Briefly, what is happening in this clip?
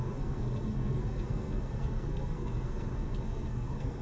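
In-cabin road and engine noise of a Jeep Compass 1.5 e-Hybrid (1.5 GSE mild-hybrid engine, dual-clutch gearbox) cruising at highway speed: a steady low rumble of tyres and engine.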